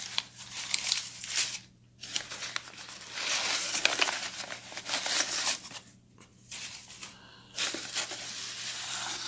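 Crumpled newspaper packing rustling and crinkling in stops and starts as it is pulled out of a shipping box, with brief pauses about one and a half and five and a half seconds in.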